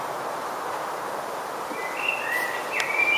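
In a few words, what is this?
bird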